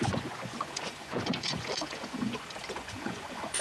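Scattered light knocks and clatter from people and gear moving in a small fishing boat, over faint water and wind noise. Near the end a sudden louder sound sets in, carrying a high steady whine.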